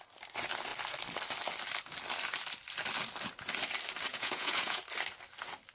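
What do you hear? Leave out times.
Packing wrap of paper and plastic crinkling and tearing as hands pull it away, on and off with short pauses.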